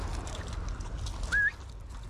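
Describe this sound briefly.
Wind rumbling on the microphone over small waves washing onto a shingle beach, with scattered clicks and crunches of handling.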